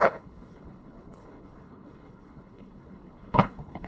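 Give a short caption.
Thick cream sauce poured from a pan over lasagna layers in a glass baking dish.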